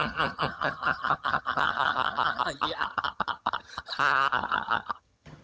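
A man laughing hard in quick repeated bursts that swing up and down in pitch: the famous 'Spanish laughing guy' meme clip. The laughter cuts off about four and a half seconds in, and a low steady hum follows.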